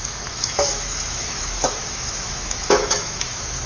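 Dried red chillies and garlic sizzling in hot oil in a stainless steel kadai: a steady frying hiss, with a few sharp clicks about a second apart.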